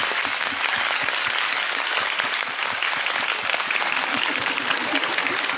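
Sustained applause from a theatre audience and the cast on stage: many hands clapping at once, at a steady level.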